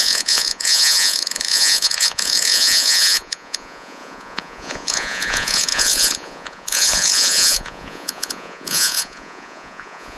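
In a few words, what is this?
fishing reel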